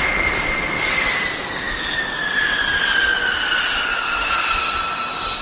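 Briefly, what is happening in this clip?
B-2 Spirit's F118 turbofan engines running on the ground, a high jet whine over a steady rushing noise.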